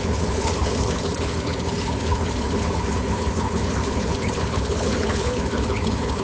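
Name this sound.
boat engine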